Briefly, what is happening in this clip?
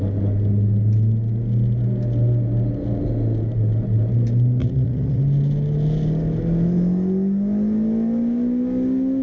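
Track car's engine heard from inside its stripped-out cabin as the car pulls away.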